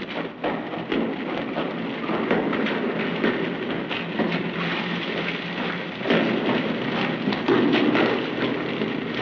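Water running and splashing in a concrete storm drain, with many irregular splashy knocks and footfalls in it, louder in bursts about two-thirds of the way through and near the end.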